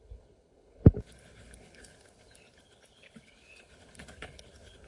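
A single sharp knock about a second in, among softer scattered taps and clicks. Right after it a faint steady outdoor hiss sets in, with a few short high chirps.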